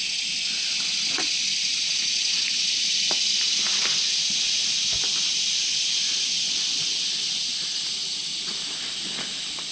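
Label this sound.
insects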